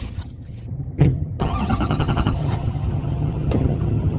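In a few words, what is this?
pickup truck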